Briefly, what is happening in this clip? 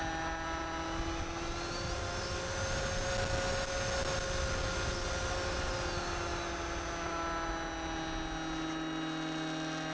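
Brushless Tower Pro 2408-21 outrunner motor driving a 7x6 propeller, heard on board the Wing Dragon 4 RC plane: a steady high-pitched whine over low wind rumble on the microphone.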